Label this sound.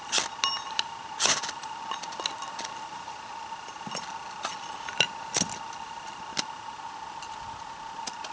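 camp stove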